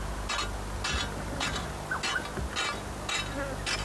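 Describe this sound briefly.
Digging into dry earth for honeypot ants.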